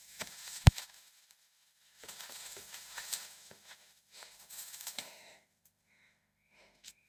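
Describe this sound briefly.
Rustling and crackling of dry leaf litter and palm fronds as someone moves on foot through dense brush, in bouts.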